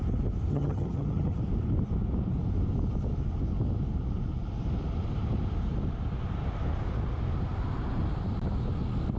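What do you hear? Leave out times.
Steady wind rush on an action camera's microphone, mixed with road-bike tyre noise, as the bike rolls along at around 16 to 20 mph.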